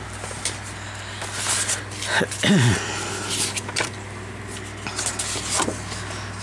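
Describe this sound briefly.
Paper and card being handled and shuffled while searching through a stack: scattered light rustles and taps over a steady low hum.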